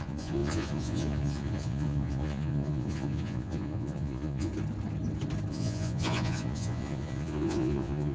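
Bus engine running steadily while cruising, heard from the driver's cab as an even low hum, with a few light clicks and rattles, one a little past halfway.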